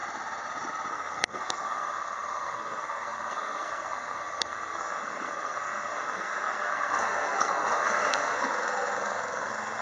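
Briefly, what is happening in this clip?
Road traffic going by on a street.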